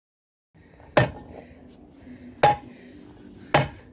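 Three sharp metallic hammer strikes on a steel angle-iron ground rod being driven into the soil, a second or so apart, the second one ringing briefly.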